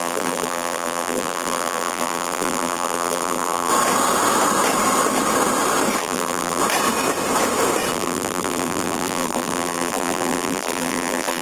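SNCF BB 69400 diesel locomotives and a coach rolling slowly past, engines running steadily, with scattered sharp clicks of the wheels over the rail joints.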